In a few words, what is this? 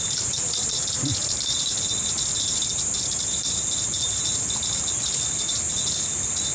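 insects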